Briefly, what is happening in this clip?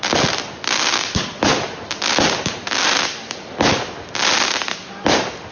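Fireworks going off.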